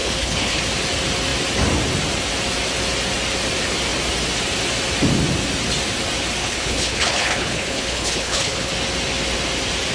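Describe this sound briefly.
Steady, loud hiss of machinery in a retort processing plant.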